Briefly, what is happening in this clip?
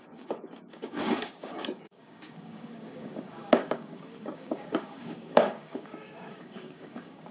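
Handling noise from a screwdriver and hands on a Birla mixer grinder's plastic base as its screws are taken out: scattered clicks and knocks with a short scrape.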